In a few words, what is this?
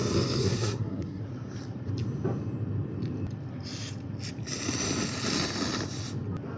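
slurping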